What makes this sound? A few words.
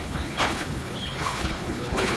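resistance band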